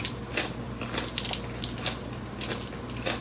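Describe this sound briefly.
Close-up crunching of a crisp lettuce leaf being bitten and chewed.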